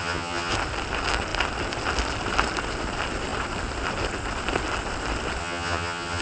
Inkūnai, Lithuania, ant nest
Ant nest recorded with a pair of omni mics and diy "stick" contact microphone